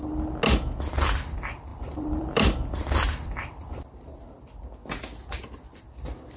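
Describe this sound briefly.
Crickets chirring in one steady high tone, under footsteps crunching and sharp knocks on scattered debris.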